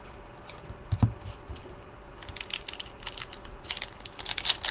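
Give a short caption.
Trading card pack wrapper being torn open and crinkled.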